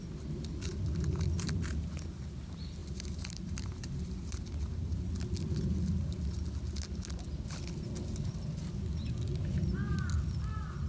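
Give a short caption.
European rabbits chewing komatsuna leaves and stalks close by: crisp crunching clicks in irregular quick clusters over a steady low rumble.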